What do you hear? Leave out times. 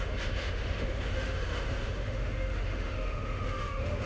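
Adventure motorcycle riding along a gravel track, its engine running steadily under a heavy low wind-and-road rumble.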